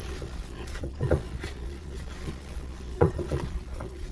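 Bare hands rubbing and squeezing torn flatbread with ground flaxseed, spices and oil: faint soft squishing, with a few light knocks about a second in and again after three seconds.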